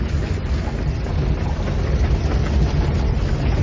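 Steady low rumble of a car rolling slowly over a cobblestone street, heard from inside the cabin.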